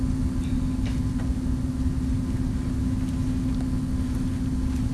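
Steady electrical hum with a low rumble, the room tone of a sound system, with a few faint scattered ticks.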